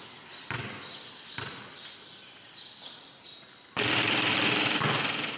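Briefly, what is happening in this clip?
A basketball bouncing repeatedly on a concrete court.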